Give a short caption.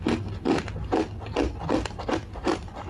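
A person chewing mouthfuls of crushed ice.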